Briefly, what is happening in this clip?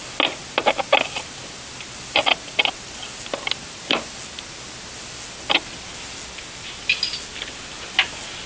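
Scattered light clicks and knocks from hands and parts being handled.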